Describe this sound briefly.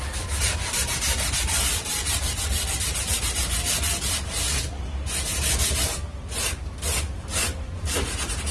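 Sandpaper rubbed back and forth by hand over the cut edge of a C5 Corvette's composite body panel, a rapid scraping with a few brief pauses.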